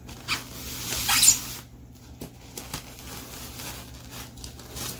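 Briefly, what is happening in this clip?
A knife cutting packing tape along the seam of a styrofoam shipping box: scattered short scratching, tearing strokes.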